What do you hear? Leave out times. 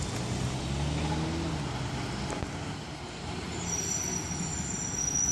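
Orion VII Next Generation CNG transit bus approaching and pulling in to a stop, its engine and tyre noise growing louder.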